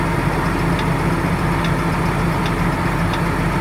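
Tractor engine idling steadily, heard from inside the cab, with four short high beeps about a second apart from the Topcon X30 touchscreen as letters are typed on its on-screen keyboard.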